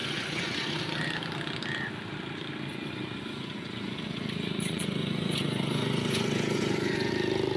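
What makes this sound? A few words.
vehicle engine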